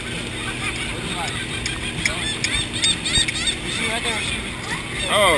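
Gulls calling over steady wind and ship noise: a scatter of short cries through the middle and a louder call near the end.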